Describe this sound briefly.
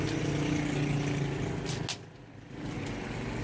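Busy street ambience: a steady rumble of road traffic with faint chatter of people in the background and a few sharp clicks.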